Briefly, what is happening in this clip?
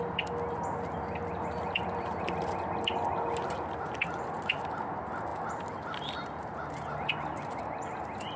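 Birds calling at a feeder.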